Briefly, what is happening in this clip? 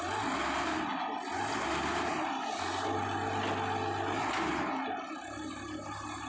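Komatsu WA120 wheel loader's diesel engine working, its note swelling and easing as it pushes sludge.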